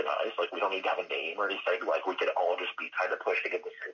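Speech only: a person talking without pause, with the thin, narrow sound of a phone or remote call line.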